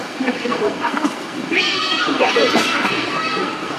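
Background human voices, high-pitched chatter like children playing, loudest from about two seconds in to near the end.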